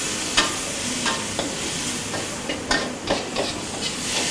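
Crispy pork and holy basil sizzling in a wok on a gas burner while a wok spatula stirs and scrapes through it, with several short clanks of the spatula against the wok.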